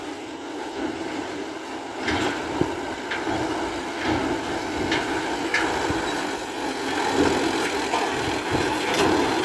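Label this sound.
truck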